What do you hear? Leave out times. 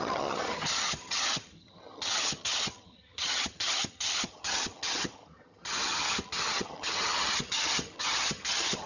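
Paint spray gun hissing in many short bursts as its trigger is pulled and released, spraying a motorcycle engine's generator cover.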